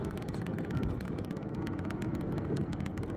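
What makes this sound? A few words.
shout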